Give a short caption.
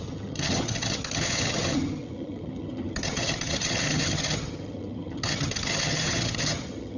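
Gasless flux-cored MIG welder (Nagano MIG 130) arc crackling in four bursts.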